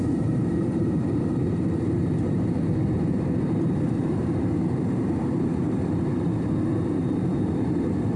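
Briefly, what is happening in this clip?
Steady jet-airliner cabin noise from an Airbus A321 in flight: an even, deep rumble of its CFM56 engines and the airflow, with a faint high whine over it that does not change.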